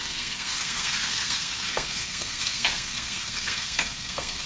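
Grated zucchini sizzling in a pan of hot oil with tempered spices, a steady hiss as the wet shreds hit the fat. A wooden spatula stirring it knocks and scrapes against the pan a few times.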